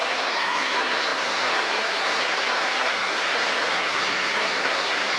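Steady, sustained applause from a large concert audience and the performers on stage.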